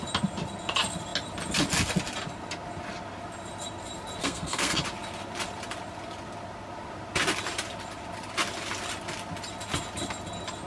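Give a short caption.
A cat playing with a small toy on a laminate floor: scattered knocks and clatters.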